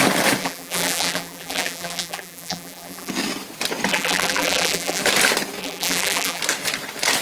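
Plastic crisp packet being pulled open and handled, crinkling in repeated bursts, loudest right at the start.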